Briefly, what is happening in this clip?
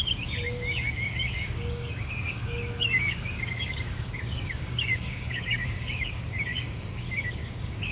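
Many small birds chirping and twittering in a dense, continuous chorus of quick, high notes, over a steady low background rumble.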